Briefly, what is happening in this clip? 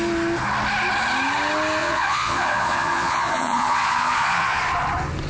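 Drift car's engine revving, its pitch climbing, as it enters the corner.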